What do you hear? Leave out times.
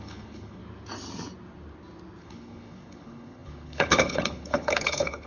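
A spoon scraping and clinking against a china plate as berries are pushed off it into a pot, in two bursts of scrapes and clinks.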